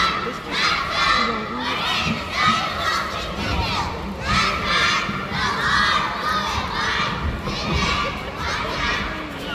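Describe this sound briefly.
A youth cheer squad shouting a cheer in unison.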